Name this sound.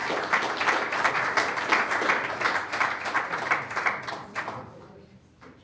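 applause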